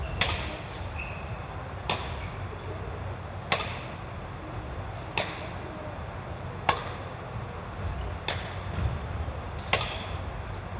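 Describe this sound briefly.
Badminton rally.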